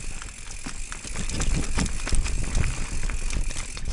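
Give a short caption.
Giant Trance full-suspension mountain bike ridden down a rough dirt trail: a continuous rumble of tyres and suspension over the ground, with frequent irregular knocks from bumps.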